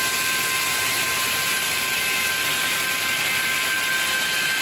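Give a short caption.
Large circular sawmill head saw ripping through a poplar log.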